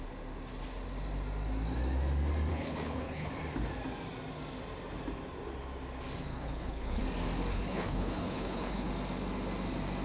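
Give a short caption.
Diesel recycling truck pulling up: its engine revs up and eases off.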